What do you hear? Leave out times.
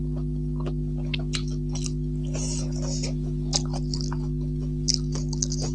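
Close-up chewing and crunching of rice and pickled Chinese cabbage, with a metal spoon clicking against the plate now and then, over a steady low hum.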